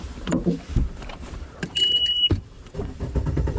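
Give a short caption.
Knocks and clicks of gear being handled.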